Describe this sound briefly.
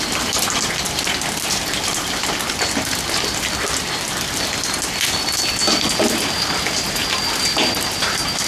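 Raindrops and meltwater dripping through bare branches onto wet snow: a steady soft patter with irregular sharper single drips.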